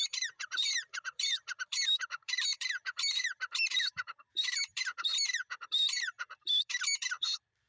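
Grey francolin calling: a fast run of loud, shrill repeated notes, each sliding down in pitch, that breaks off about seven and a half seconds in, followed by one more sharp note.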